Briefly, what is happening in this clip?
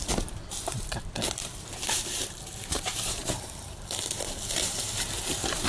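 Plastic bubble wrap crinkling and tearing as it is slit open with a small blade and pulled apart by hand, with irregular crackles throughout.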